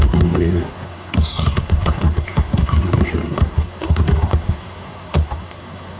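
Computer keyboard being typed on: a run of quick, light keystrokes, then one sharper keystroke about five seconds in, the Return key entering the typed command.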